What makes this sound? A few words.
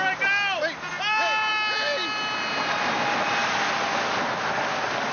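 human voice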